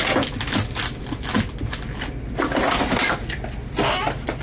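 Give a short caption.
2019 Topps Tribute baseball hobby box being opened and its foil-wrapped card packs pulled out and stacked: irregular crinkling, rustling and light taps of cardboard and foil wrappers.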